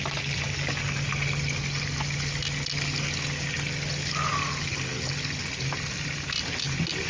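Fish sizzling steadily as it fries in oil in a skillet on a portable butane stove, with a few sharp light clicks near the middle and toward the end.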